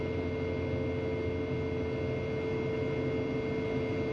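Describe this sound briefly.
Boeing 717-200's rear-mounted Rolls-Royce BR715 turbofan heard from inside the cabin at climb power: a loud, steady drone with a strong steady hum and several higher steady tones over it. This is the 'buzzsaw' tone of the fan blade tips running supersonic at high thrust.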